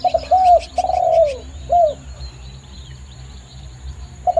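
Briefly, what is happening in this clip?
Spotted dove cooing.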